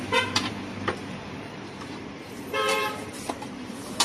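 A short vehicle horn toot about three seconds in, the loudest sound, over a steady hum of street traffic. A few sharp clanks of a metal spatula on a flat-top griddle come now and then.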